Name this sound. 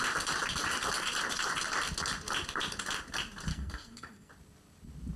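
applause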